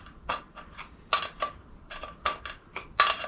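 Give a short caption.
A metal hand tool scraping and clicking against the inside of a gearbox casing, a dozen or so short, irregular strokes, as thick old sludge is dug out of it.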